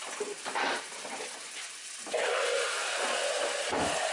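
Flour, butter and grease roux sizzling in a cast-iron skillet. A louder, steady rushing noise joins about two seconds in, and a short knock sounds near the end.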